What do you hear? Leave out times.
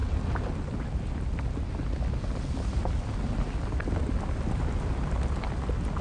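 Volcanic eruption and lava flow heard up close: a steady low rumble with scattered sharp crackles and pops.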